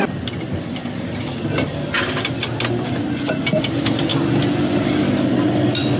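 A steady engine hum with scattered light metal clinks and taps. One sharper metal clank with a brief ring comes about three and a half seconds in.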